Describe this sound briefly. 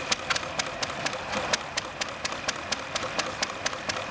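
Small vintage stationary engine running steadily and driving a water pump, with a regular, rapid ticking beat.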